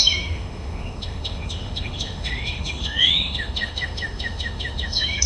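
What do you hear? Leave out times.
Birds singing.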